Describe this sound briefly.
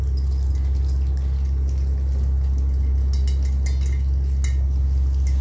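Steady low hum under scattered small clicks and faint jingling from the little bells on month-old puppies' collars as they move about.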